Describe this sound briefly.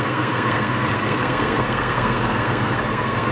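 Boat engine running steadily, an even motor hum.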